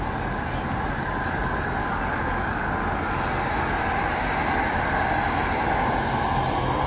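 HO scale model train running on the layout: a steady rumbling hum that swells slightly a little past the middle.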